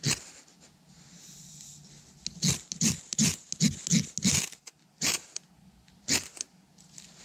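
Ferrocerium rod struck repeatedly with a striker: a quick run of about seven sharp scrapes, then two more single strikes, showering sparks onto birch bark to light it.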